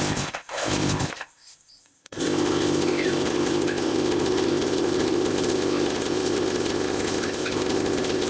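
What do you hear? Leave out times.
Two-stroke Stihl chainsaw being pull-started: several short sputtering bursts.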